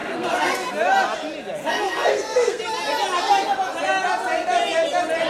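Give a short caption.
Many voices talking and calling out over one another: a pack of press photographers shouting for the posing actors' attention.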